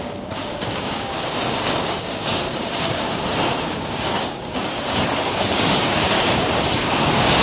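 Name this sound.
matches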